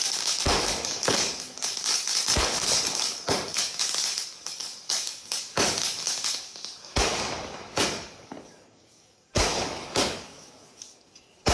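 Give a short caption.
A 120-shot aerial firework cake firing its shells one after another.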